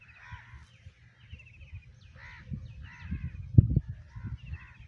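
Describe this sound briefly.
Crows cawing over and over, several birds calling over one another, over a low rumble on the microphone.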